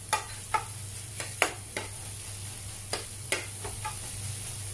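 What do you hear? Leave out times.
Egg bhurji (scrambled eggs) sizzling in a frying pan while a spatula stirs and scrapes through it, with many irregular clicks and taps of the spatula against the pan.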